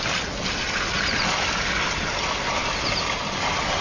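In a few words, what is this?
water pouring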